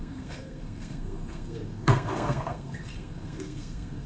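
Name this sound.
clatter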